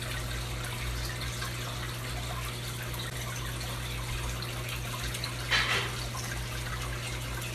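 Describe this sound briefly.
Aquarium filter running: a steady trickle of water into the tank over a constant low hum from its pump.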